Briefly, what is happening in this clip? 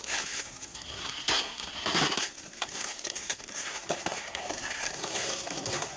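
Skateboard wheels rolling on rough asphalt with a steady rumble, broken repeatedly by sharp wooden clacks of the tail popping and the board landing on flip tricks.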